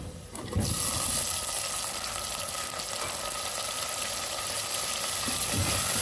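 Frozen minced beef hitting hot oil in a clay handi: a sizzle that jumps up suddenly about half a second in as the icy meat lands, then runs on as a steady frying hiss.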